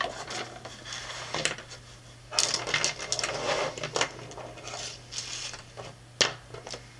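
Bienfang Graphics 360 marker-paper pad being handled: its thin pages rustle and flap as the page is turned over, with a few sharp knocks and clicks of things set down on the table, over a steady low hum. The sound cuts off abruptly near the end.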